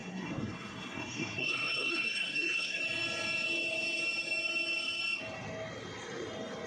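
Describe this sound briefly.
Road traffic noise.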